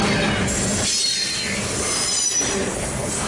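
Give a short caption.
Double-stack container well cars of a freight train rolling past close by.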